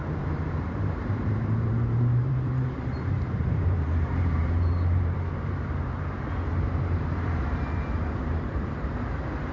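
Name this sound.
motor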